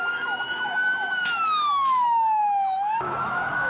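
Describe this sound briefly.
Several police sirens wailing together, their slow rising and falling sweeps overlapping out of step.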